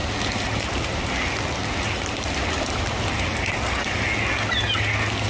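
Steady hiss of light rain with scattered soft drop ticks, and a few faint, distant calls from Canada geese, one falling in pitch near the end.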